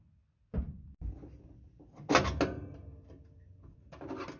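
A few knocks and clanks of a screwdriver and hands against a gas furnace's sheet-metal cabinet; the loudest is a sharp metallic clank with a short ring about two seconds in.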